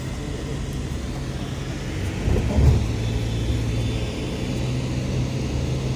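Car engine and road noise heard from inside the cabin while driving, a low steady hum, with one dull thump about two and a half seconds in.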